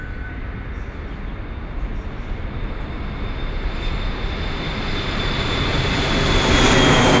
Yuanshan Station, Zhongshan District - Outside MRT
Environmental sounds, Aircraft traveling through, MRT train stop away from the station and, Binaural recordings, Zoom H4n+ Soundman OKM II
Taipei City, Taiwan